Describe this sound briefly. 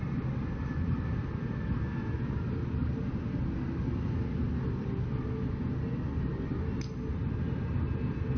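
Freight train of fuel tank wagons rolling past behind a diesel locomotive: a steady, loud rumble of wheels on the rails, broken by about six sharp clanks at irregular moments.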